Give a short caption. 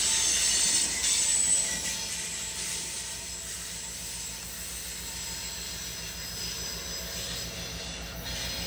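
CSX diesel-electric locomotive 6400 and its slug rolling past at low speed, the diesel engine running under a high-pitched wheel squeal.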